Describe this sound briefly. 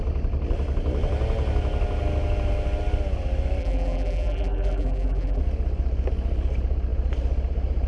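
Marshall 132 tractor engine idling steadily, with four brief rising-and-falling whines over it.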